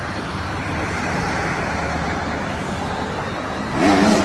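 Steady hum of road traffic, cars and trucks running along a multi-lane city road below. A brief voice is heard near the end.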